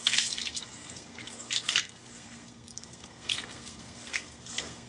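Soapy scrub brush with stiff bristles being worked against a jon boat's hull, with soapy water splashing and dripping off it in short, irregular bursts.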